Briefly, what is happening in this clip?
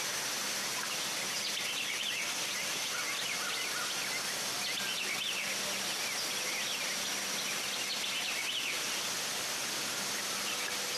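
Field ambience in late summer: a steady high-pitched insect drone.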